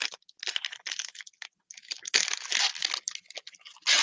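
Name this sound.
foil wrapper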